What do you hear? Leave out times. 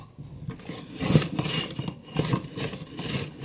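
Hand-cranked vegetable spiralizer cutting a raw sweet potato into spiral strands.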